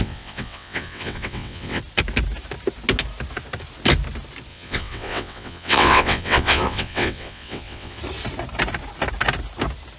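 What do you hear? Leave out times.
Hands working the plastic interior trim and cable of a Toyota Corolla's lower dashboard and console: irregular clicks, taps and rustling.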